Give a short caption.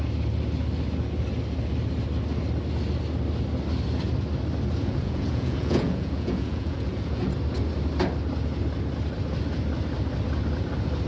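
Train running along the track, heard from on board: a steady low rumble of wheels on rails, with a few sharp clicks.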